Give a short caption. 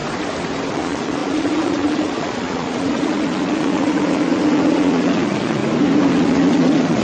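A shallow stream rushing and splashing over rock as an RC crawler drives through it, its motor whining under the water noise.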